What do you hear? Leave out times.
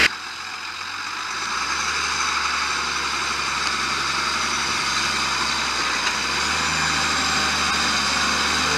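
New Holland TVT 145 tractor's six-cylinder diesel engine working under load as it pulls a five-furrow plough: a steady engine note with a high whine over it, growing louder as the tractor draws near.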